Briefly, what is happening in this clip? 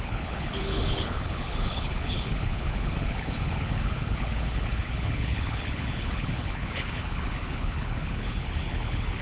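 Steady road traffic on a wet road: engines and tyres of passing motorcycles, cars and auto-rickshaws.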